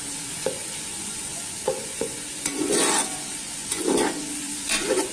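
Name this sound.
frying onions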